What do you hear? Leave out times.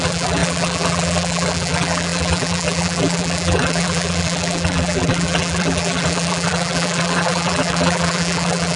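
Piston engine of a replica Port Victoria PV8 Eastchurch Kitten WW1 naval fighter running steadily at idle.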